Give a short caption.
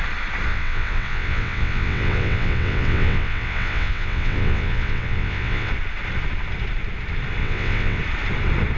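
Strong wind buffeting the microphone in gusts over the steady rumble and hiss of the TVN Dominator armored chase vehicle on the move.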